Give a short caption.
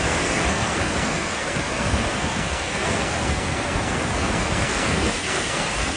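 Sea surf washing and breaking over basalt rock ledges in a steady wash, with wind gusting on the microphone.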